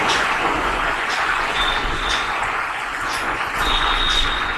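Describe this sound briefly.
Low steady hiss of microphone room noise with a few faint computer-keyboard key clicks as a word is typed.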